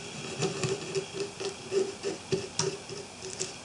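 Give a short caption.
Quick back-and-forth scraping and rubbing on the metal parts of a Konica EFJ compact film camera while rust is being removed, with many small clicks.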